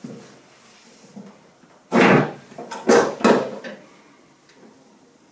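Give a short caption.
Metal side panel of an HP ProLiant ML330 G6 tower server being released by its recessed handle, slid back and lifted off the case: a series of clunks and scrapes.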